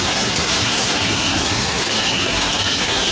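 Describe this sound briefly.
Steady road noise inside the cab of a Suzuki New Carry pickup driving in heavy rain: engine, tyres on the wet road and rain on the body and windscreen.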